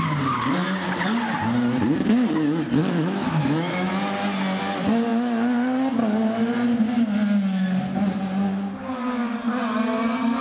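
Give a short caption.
Rally cars at racing revs on a tarmac stage: engines rising and falling in pitch through gear changes and braking as they pass.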